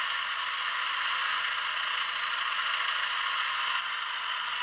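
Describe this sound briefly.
Digitally sampled diesel locomotive engine sound from an ESU sound decoder, played through the small speaker inside an HO-scale GP30 model.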